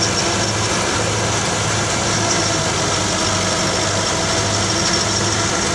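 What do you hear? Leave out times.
Tractor diesel engine running steadily under load, driving a grain thresher: a constant low hum with the thresher's churning noise over it.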